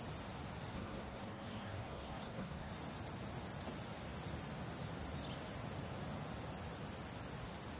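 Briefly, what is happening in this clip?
Steady, high-pitched buzzing chorus of insects, unbroken throughout, with a few faint clicks.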